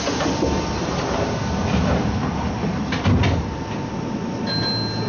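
Inside a stopped electric train at the platform: a steady hum, with a few clunks about three seconds in as the sliding doors close.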